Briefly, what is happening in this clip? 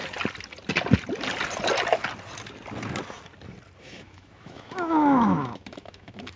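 Water splashing and streaming off a large trapped beaver as it is lifted out of shallow water, in irregular splashes and drips.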